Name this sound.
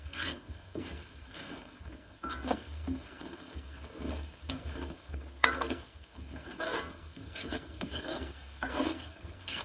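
spatula stirring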